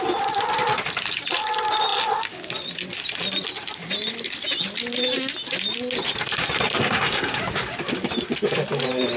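Doves cooing over and over in short low calls, with small birds chirping higher up and a steady light rustling of leaves.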